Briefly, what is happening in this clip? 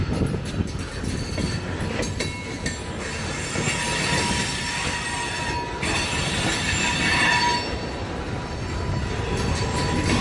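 Loaded center-beam flatcars of a freight train rolling past, a steady low rumble of steel wheels on rail. High-pitched wheel squeal swells and fades several times.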